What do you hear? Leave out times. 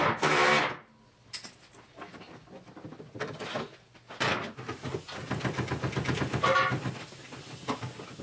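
Hand-held air tool chattering against sheet steel in rapid bursts, with metal clanks and scraping, as an old overlapping repair patch is worked off the body.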